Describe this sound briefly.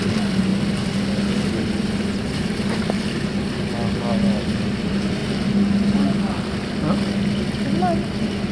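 Engines of several military patrol boats running with a steady drone as the boats get under way across the water, with faint voices in the background.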